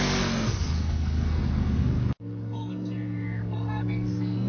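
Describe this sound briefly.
Turbocharged Coyote V8 in a Ford F-150 Lightning pickup, heard from inside the cab under hard acceleration. The engine pitch climbs in two long pulls, each falling back at a shift.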